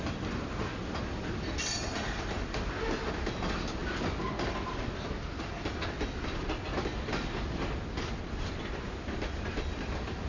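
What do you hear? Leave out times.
Train cars rolling past, wheels clattering steadily over rail joints and switchwork.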